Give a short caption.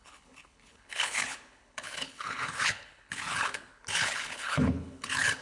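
Steel trowel scraping and smoothing wet concrete over a patched hole in a tiled floor.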